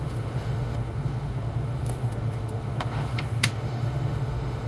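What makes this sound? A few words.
hum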